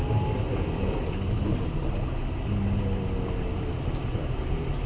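Road and engine noise of a moving car heard from inside its cabin: a steady low rumble.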